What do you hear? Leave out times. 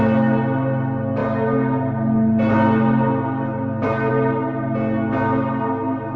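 Church tower bells ringing together.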